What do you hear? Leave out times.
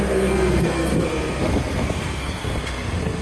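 Vehicle ride: a steady engine and road noise under heavy, gusty wind rumble on the microphone.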